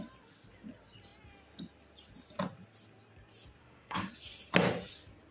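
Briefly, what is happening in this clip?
The cover of a refrigerator's touch-control display panel being laid on and pressed into place by hand: a series of light clicks and knocks.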